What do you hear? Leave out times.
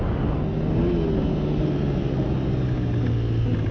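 Dirt bike engine running under way, its pitch rising and falling with the throttle.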